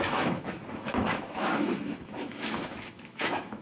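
Ribbon bow being pulled off a gift box: rustling and sliding of ribbon and box, with a sharp knock about a second in and another near the end.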